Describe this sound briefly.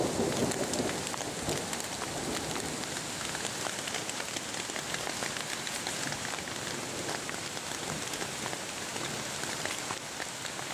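Hail pelting a tent, heard from inside: a dense, steady patter of many small hits.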